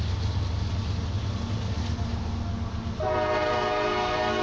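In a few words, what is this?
train horn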